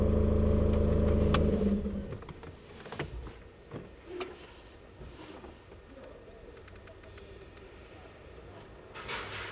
Vyšné Nemecké, Slovakia - Crossing into Ukraine
Waiting at the Slovak-Ukrainian border with a guy from Uzhhorod. Binaural recording.
16 July